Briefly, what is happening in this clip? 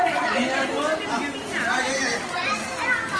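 Overlapping chatter of adults and young children talking at once, with no single clear voice.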